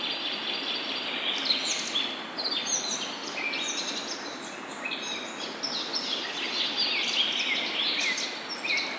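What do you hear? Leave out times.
Peyaju, lentil and onion fritters, deep-frying in hot oil: a steady, dense sizzling and crackling of many small pops.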